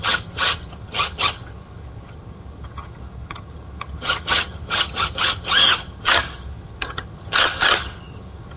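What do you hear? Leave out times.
Sharp clicks and knocks of hands working electric fence wire and insulators come in two clusters.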